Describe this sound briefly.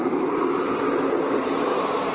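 JetCat P160 model jet turbine in a Skygate Hawk RC jet, running at low power as the model taxis: a steady jet rush with a thin high whine.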